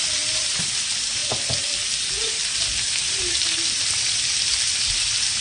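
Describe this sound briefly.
Lamb ribs sizzling steadily as they fry in oil in a nonstick pan, with occasional short knocks from a wooden spatula stirring them.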